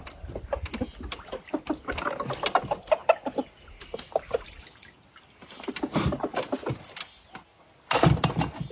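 Water splashing as a hooked fish thrashes at the surface, mixed with clicks and knocks of fishing gear being handled. A louder burst comes about seven and a half seconds in.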